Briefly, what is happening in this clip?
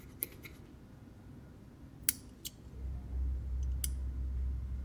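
Small hand cutters snipping off excess conductive thread: about six short, sharp snips spread out, the last one loudest.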